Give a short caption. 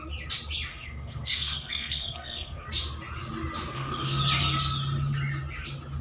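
Small birds chirping, many short high calls coming irregularly one after another.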